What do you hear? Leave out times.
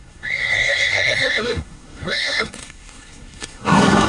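Horses neighing: about six separate whinnies with short gaps between them. The first calls have a shaking, wavering pitch.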